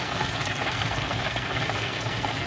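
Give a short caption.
Hot oil sizzling and bubbling steadily around a whole chicken deep-frying in a pot, with a few sharp crackles now and then.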